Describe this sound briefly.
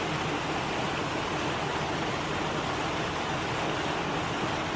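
Steady rush of running water, even and unbroken, with no distinct splashes or calls standing out.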